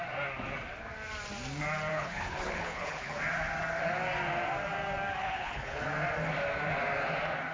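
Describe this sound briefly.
A barn full of sheep and lambs bleating constantly, many calls overlapping at different pitches.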